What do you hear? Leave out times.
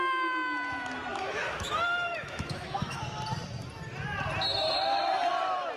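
Basketball game in a gym: a ball bouncing on the hardwood court and sneakers squeaking.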